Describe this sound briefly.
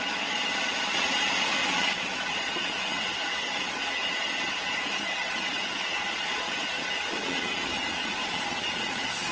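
Milling machine running.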